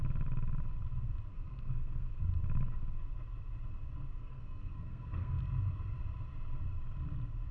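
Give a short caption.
Off-road vehicle driving along a rough dirt trail, heard from a camera on its hood: a low rumble with a steady whine over it, and a few knocks as it goes over bumps.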